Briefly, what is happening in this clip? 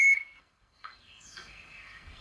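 Chestnut-capped thrush (anis kembang) singing.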